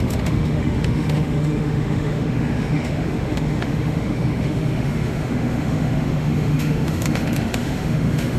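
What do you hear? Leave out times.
Steady low hum of refrigerated grocery display cases, with a few short crackles of plastic packaging being handled.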